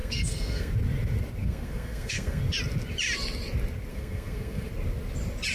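Birds calling outdoors: about five short calls, spaced unevenly, over a steady low background rumble.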